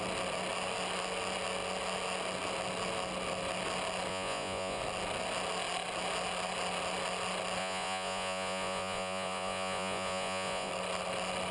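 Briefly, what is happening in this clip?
Electric motors and propellers of an FPV tricopter running in flight, heard from a camera mounted on the craft: a steady buzz with several held tones that waver slightly.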